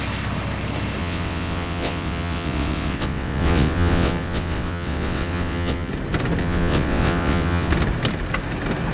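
4WD diesel engine idling steadily under falling rain. About three seconds in it changes abruptly to noise inside the cab of a Nissan Patrol with a TD42 diesel driving a wet gravel track: engine and tyre noise with frequent knocks and rattles.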